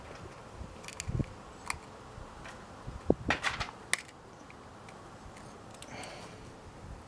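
Small metal pick clicking and scraping inside the oil filter adapter housing of a Harley-Davidson Sportster 1200 while working at a stuck oil-pressure check ball and spring. Scattered light clicks, with a quick cluster of sharper clicks about three seconds in.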